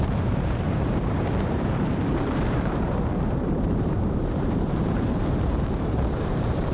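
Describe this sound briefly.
Loud, steady rush of freefall wind buffeting the camera's microphone during a skydive.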